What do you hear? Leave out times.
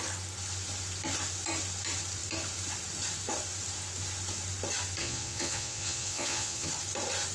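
Sliced onions, green chillies and curry leaves frying in hot coconut oil in a nonstick pan with a steady sizzle, while a wooden spatula scrapes and knocks against the pan at irregular intervals as they are sautéed soft.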